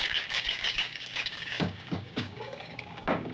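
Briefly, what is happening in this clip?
A whiskey sour being mixed: pouring into a glass.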